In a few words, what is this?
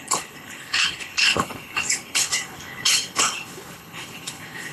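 cutlery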